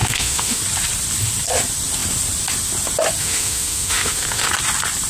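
Wood campfire crackling, with scattered sharp pops over a faint hiss, along with the crinkle of a plastic instant-meal pot and its packaging being handled.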